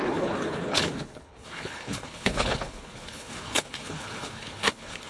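Rustling handling noise for about a second and a half, then a scatter of sharp knocks and clicks as a cardboard box is handled and its plastic strap is cut with a knife.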